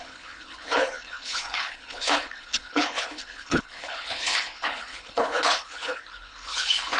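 Clear plastic sleeves holding game cards and tiles rustling and crinkling as they are picked up, slid across a wooden table and laid into a wooden drawer, in short separate rustles about every second.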